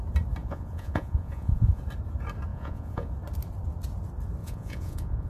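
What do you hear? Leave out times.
Black electrical tape being peeled and unwound off a debarked wooden cane, giving irregular sharp crackling clicks as it comes away, over a low steady rumble.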